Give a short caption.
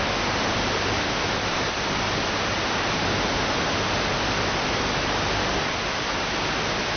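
Steady, loud hiss of static from an analog FPV video receiver's audio channel, with a faint low hum underneath.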